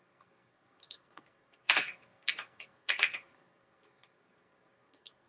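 About half a dozen separate computer keyboard keystrokes, spaced irregularly, over a faint steady hum.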